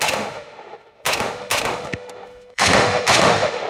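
AR-15 rifle fitted with a muzzle brake firing six shots in three quick pairs, each shot trailing off in echo. A steady ringing tone lingers after the hits, as a struck steel target rings.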